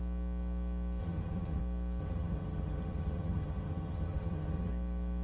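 Steady electrical mains hum on the audio line: a low, unchanging hum with a ladder of fainter buzzing overtones above it.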